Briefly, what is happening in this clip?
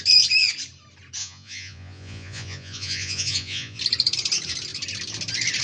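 A colony of lovebirds chirping and screeching in irregular bursts of shrill calls, with a few louder squawks standing out.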